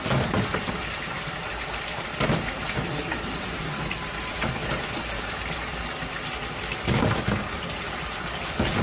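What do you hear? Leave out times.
Passion fruit picked up by hand and dropped one or a few at a time into a plastic crate: irregular knocks of fruit landing on the crate and on other fruit, a dozen or so spread unevenly, over a steady faint hiss.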